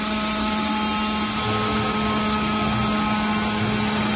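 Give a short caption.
CNC 3018 Pro router engraving acrylic: its 775 DC spindle motor runs with a steady hum while the V-bit cuts letters.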